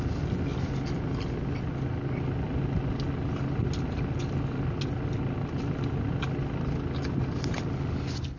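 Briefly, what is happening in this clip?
Steady hum of a car's engine idling, heard from inside the cabin, with scattered small clicks and taps.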